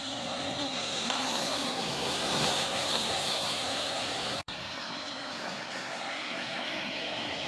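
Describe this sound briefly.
City buses driving past on a wet road: diesel engines running under a steady hiss of tyres on wet asphalt, loudest as a bus passes.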